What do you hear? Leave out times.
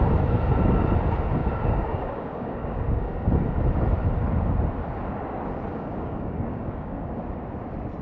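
Electric train running on the tracks below.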